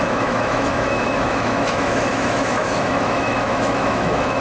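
Cincinnati-Milacron 18C CNC turning center running, its spindle turning the 18-inch three-jaw power chuck: a steady mechanical hum with a faint high whine and a few faint ticks.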